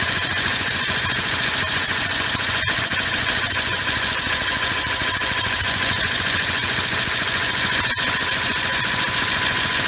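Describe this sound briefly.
Homemade three-cylinder six-stroke compressed-air engine running fast and steadily on 125 psi shop air.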